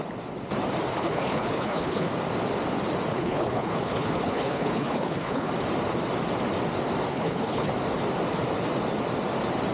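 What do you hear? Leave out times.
Fast mountain creek rushing over rocks in white-water cascades.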